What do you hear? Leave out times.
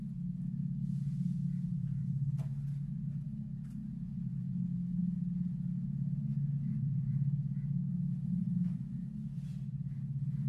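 A steady low rumbling drone with a few faint clicks above it.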